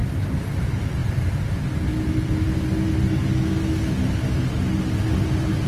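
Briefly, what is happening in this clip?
Steady low engine rumble.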